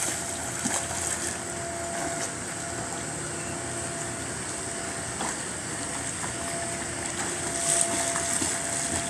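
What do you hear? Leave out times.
Pool water splashing and sloshing as a person swims through it, in an uneven wash with small irregular splashes, over a faint steady hum.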